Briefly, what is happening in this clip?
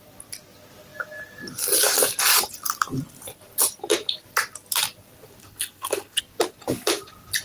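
Mouth sounds of eating fried tilapia and rice by hand: chewing with sharp, crisp crackles.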